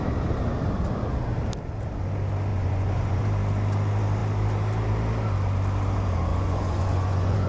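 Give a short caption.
Kawasaki Z900's inline-four engine running under way with a steady rush of riding noise.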